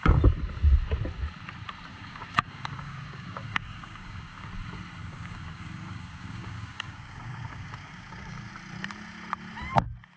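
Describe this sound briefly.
Motorcycle creeping through heavy rain on a flooded road: a steady hiss of rain and wet tyres, with the engine running low underneath.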